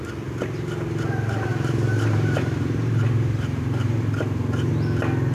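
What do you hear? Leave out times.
Cleaver knocking on a wooden chopping board as garlic cloves are sliced.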